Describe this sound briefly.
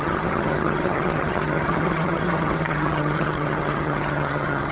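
Lyric Graffiti e-bike's hub motor whining in a steady tone over road and wind noise.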